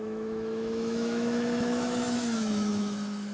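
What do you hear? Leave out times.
A motorcycle engine approaching and passing by.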